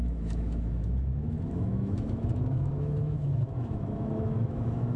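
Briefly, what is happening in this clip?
Supercar engines accelerating hard, the engine note climbing and dropping back at each upshift.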